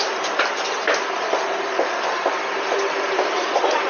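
Footsteps on a hard tiled mall floor, heel clicks at about two steps a second with one sharper click about a second in, over faint mall background hum.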